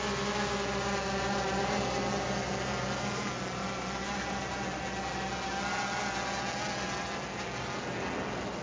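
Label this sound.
drone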